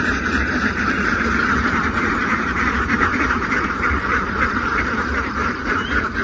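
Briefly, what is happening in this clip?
A large flock of laying ducks quacking all together, a steady, unbroken din of many overlapping calls.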